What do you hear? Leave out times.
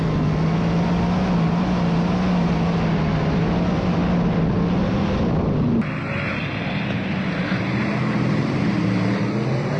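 V8 dirt modified race car engine at racing speed, heard from the cockpit, its revs rising and falling through the corners.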